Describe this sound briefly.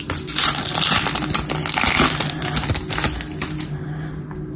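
Trading-card pack wrapper crinkling as it is handled and opened by hand, with many quick small clicks.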